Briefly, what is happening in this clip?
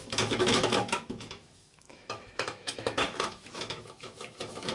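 Screwdriver turning out the hard-drive screws in a sheet-metal PC drive cage: irregular clusters of clicks and metal scraping, with short pauses between screws.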